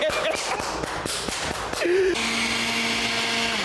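Electric blender motor switched on, running at a steady pitch for about a second and a half, then spinning down just before the end. Before it come scattered knocks and brief voices.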